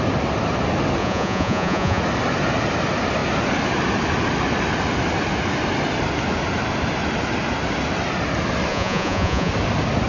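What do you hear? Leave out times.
Ocean surf washing up a sandy beach: a steady wash of small waves and foam.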